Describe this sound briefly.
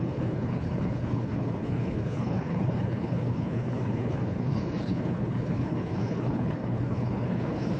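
Running noise of a Taiwan High Speed Rail Shinkansen-type train at speed, heard inside the passenger cabin: a steady rush with a low hum underneath that does not change.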